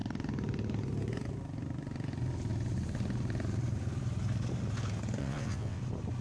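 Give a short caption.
Dual-sport motorcycle engine running and revving as the bike rides through a shallow river, its pitch rising and falling, with water splashing.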